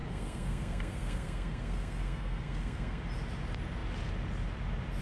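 Semi-truck diesel engine idling, a steady low rumble.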